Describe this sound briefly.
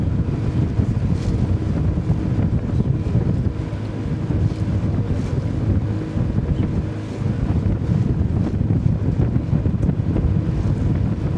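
Wind buffeting the microphone on a moving river boat, a steady low rumble, with the boat's motor running at an even pitch underneath.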